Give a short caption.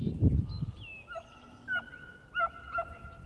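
Hunting dogs baying in the distance while working brush for a rabbit.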